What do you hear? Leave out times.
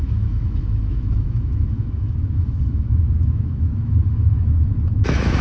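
Low, steady rumble of a car's engine and tyres heard inside the cabin as it rolls slowly forward.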